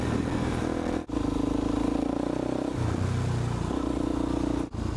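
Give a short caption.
2006 Suzuki DR-Z400SM's single-cylinder four-stroke engine through a full Yoshimura exhaust, running steadily while the bike rides along at low speed.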